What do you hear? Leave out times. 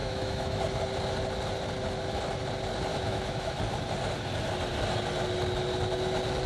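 Yamaha MT-09's inline three-cylinder engine running at steady cruising speed, with wind rushing past. The engine note rises slightly.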